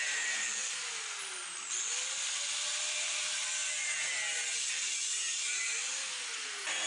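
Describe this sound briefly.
Angle grinder with a cut-off wheel cutting through a steel truck frame rail. Its whine dips and rises in pitch several times as the disc bites into the metal.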